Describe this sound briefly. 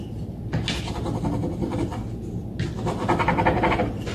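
A small applicator stick rubbing a rub-on transfer down onto a painted MDF frame: intermittent scratchy rubbing strokes.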